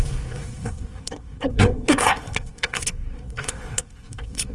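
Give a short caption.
A bunch of keys jangling and clicking as they are handled in a car's cabin, with small knocks in between.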